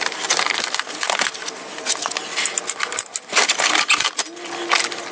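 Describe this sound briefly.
Plastic clips of an ABS wheel-speed sensor wiring harness being pried loose with a screwdriver and the harness connector unclipped by hand: a run of sharp, irregular clicks, snaps and small rattles.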